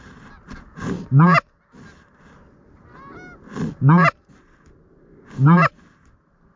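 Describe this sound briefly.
Canada goose honks.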